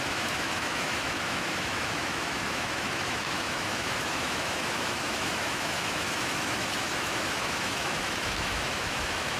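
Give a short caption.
A steady, even hiss with a few short, sharp clicks scattered through it.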